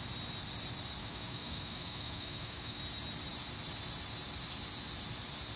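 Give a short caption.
Chorus of cicadas calling from the trees: a steady high-pitched droning buzz.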